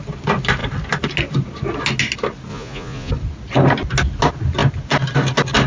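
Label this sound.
spray can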